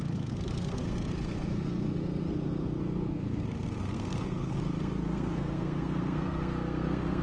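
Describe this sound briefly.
Motorcycle engine running steadily at cruising speed, heard from on board the bike, its pitch shifting a few times as the throttle or gear changes.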